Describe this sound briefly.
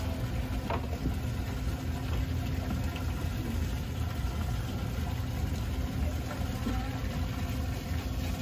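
Steady low machine hum with a tap running into a steel sink, and occasional knocks and scraping as a knife works the scales off snappers on a plastic cutting board.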